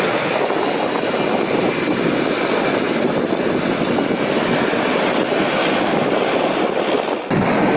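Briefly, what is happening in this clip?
A Saab 340 twin turboprop taxis past.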